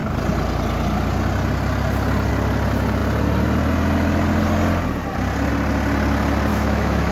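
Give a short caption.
Solis 5015 4WD tractor's diesel engine running steadily under load while hauling a loaded trailer through deep mud.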